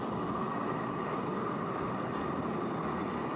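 Light rail train rolling past on street tracks: a steady, even running noise of the cars on the rails.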